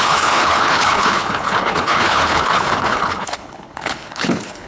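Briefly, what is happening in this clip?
Dry fish-feed pellets pouring out of a sack into a yellow drum mixer.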